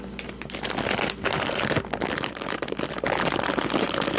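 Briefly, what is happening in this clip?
A plastic candy wrapper crumpled and crinkled close to the microphone.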